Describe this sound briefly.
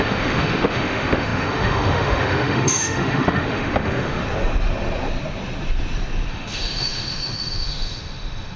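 A steam-hauled train of BR Mark 1 coaches running past at close range, the wheels rumbling and clicking on the track.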